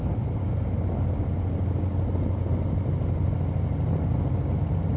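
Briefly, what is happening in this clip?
Harley-Davidson V-twin motorcycle engines running steadily while the bikes wait in traffic and ride along a city street.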